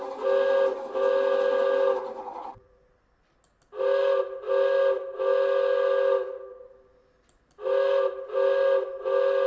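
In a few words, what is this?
train whistle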